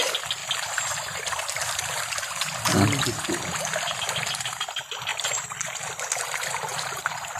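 Many small splashes in a steady faint patter as a crowd of fish thrashes at the pond surface, snatching floating feed pellets. A brief low sound comes about three seconds in.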